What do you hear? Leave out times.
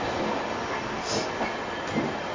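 Passenger train rolling slowly, with a few sharp clicks of wheels over rail joints.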